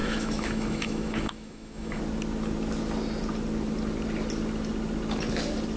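A dog chewing and smacking at a donut, faint wet mouth sounds with small scattered clicks over a steady low hum; one sharper click just before one and a half seconds in.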